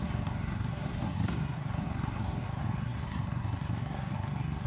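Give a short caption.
Mini excavator engine running steadily as the boom, arm and bucket are worked.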